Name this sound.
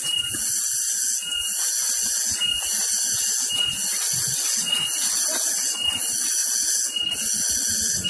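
cicada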